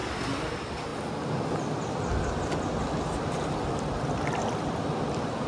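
Shallow river rushing over stones around a narrow boat, a steady rush of water that grows fuller from about one and a half seconds in, with some wind on the microphone.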